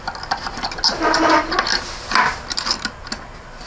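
Plastic desk clamp of a microphone stand being fitted and screwed onto the edge of a wooden table: a run of small clicks and scrapes, with one louder knock a little past halfway.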